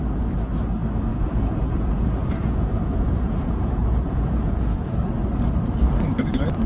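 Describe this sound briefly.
Cabin noise of a Toyota Hilux driving along a country road.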